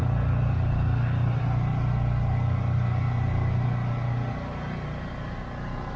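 A boat's engine running steadily under way: a low, even drone that eases off a little about four seconds in.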